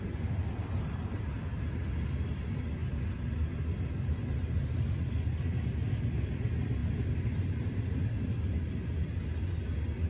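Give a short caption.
Freight cars of a Norfolk Southern coal train rolling past: a steady, low rumble of steel wheels on rail.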